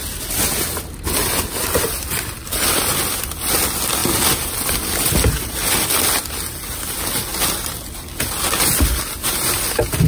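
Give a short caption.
Trash bags and discarded items rustling, crinkling and knocking as they are rummaged through in a dumpster, with many scattered clicks and thuds.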